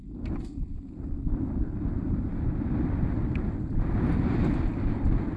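Wind buffeting the microphone of a camera on a downhill mountain bike descending a dirt trail at speed, with the rumble of the knobby tyres and bike over the ground; a few sharp clicks early on and near the middle, and the noise grows louder about three and a half seconds in.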